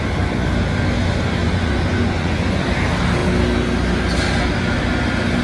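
Diesel engines of a Loram rail grinder running steadily: a low hum with several steady engine tones under a wash of noise.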